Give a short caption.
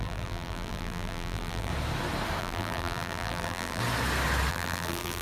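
City bus pulling away.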